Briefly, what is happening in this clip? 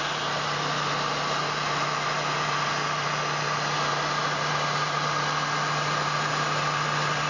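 Heat gun running steadily, its fan blowing hot air onto heat-shrink tubing over copper battery straps, with a steady low hum under the blowing.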